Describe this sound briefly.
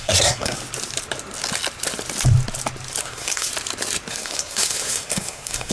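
Cardboard trading-card hobby boxes being handled and moved about on a table: irregular rubbing and scraping of cardboard against cardboard, with several knocks as boxes are set down.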